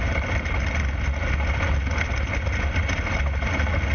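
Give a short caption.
A 360 sprint car's methanol-burning V8 running hard and steady at racing speed on a dirt oval, heard from onboard the car.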